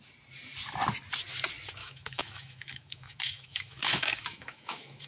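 Handling noise: scattered, irregular clicks and rustles of objects being moved and fumbled with, with one sharper knock about three and a half seconds in.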